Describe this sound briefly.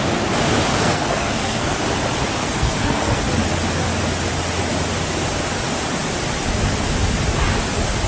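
Lanka Ella waterfall.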